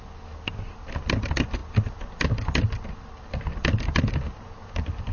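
Typing on a computer keyboard: irregular runs of quick key clicks, starting about a second in.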